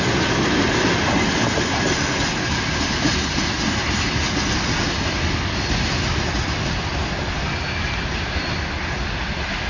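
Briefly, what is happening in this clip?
Freight train of open gondola wagons rolling past close by, wheels clattering over the rail joints with some wheel squeal.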